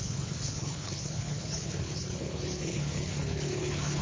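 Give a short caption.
A motor vehicle passing.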